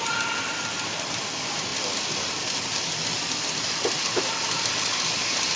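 HO scale model diesel locomotive and hopper cars rolling past on the track, a steady hiss of wheels and motor that grows slightly louder as the train comes closer.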